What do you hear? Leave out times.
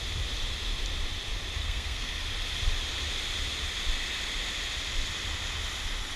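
Ocean surf washing steadily around the wader, with wind buffeting the microphone in low gusts and a few sharp thumps.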